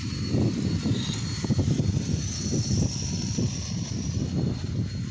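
Wind rumbling and buffeting on a phone's microphone, loud and uneven.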